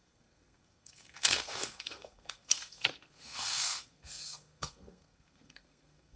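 Kinetic sand crunching and rustling as it is crumbled and scraped by hand and craft knife on the mat: a run of short scrapes starting about a second in, with one longer hiss near the middle and a sharp click near the end of the run.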